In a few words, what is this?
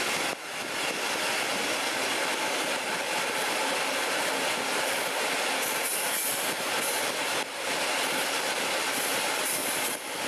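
train wheels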